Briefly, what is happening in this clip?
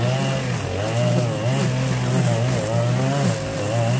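Petrol string trimmer (brush cutter) running while cutting through tall overgrown grass, its engine pitch rising and falling steadily as the throttle is worked.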